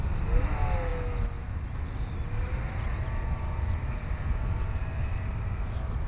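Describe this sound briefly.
Electric RC airplane with a geared Himax brushless motor and 10x7 propeller, whining as it flies aerobatics overhead.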